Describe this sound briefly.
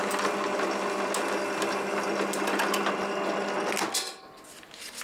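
Bench drill press running steadily and boring through a wooden block: an even motor hum with the bit cutting wood.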